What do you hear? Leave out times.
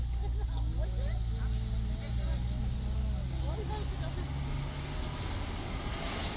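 Vehicle engine and road noise heard from inside the cabin while driving: a steady low drone whose pitch steps up and down several times as the engine speed changes. Faint voices can be heard under it.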